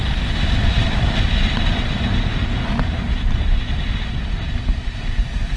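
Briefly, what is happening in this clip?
Rushing water of a sailing catamaran's wake churning past the hull at speed, with wind rumbling on the microphone and a few sharp knocks.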